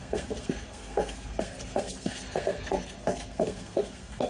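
A dozen or so soft, irregular taps, roughly three a second, as a plastic bag of ground mbika (pumpkin seed) powder is shaken and tapped empty over a metal saucepan.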